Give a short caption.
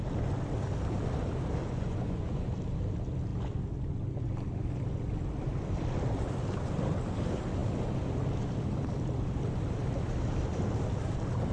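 Wind buffeting the microphone over sea waves breaking and washing against rocks; a steady rushing noise with a heavy low rumble.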